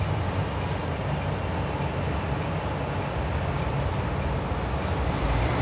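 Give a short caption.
City bus running through an underground busway, heard from inside the cabin: a steady low engine and road rumble that grows louder.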